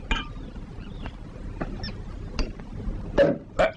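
A sparkling wine bottle being opened: a few small clicks as the top is worked, then a sharp pop about three and a half seconds in, with a second short loud burst just after, as the cork comes out and the wine foams over.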